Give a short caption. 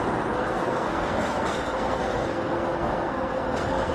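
City trams running past on street track.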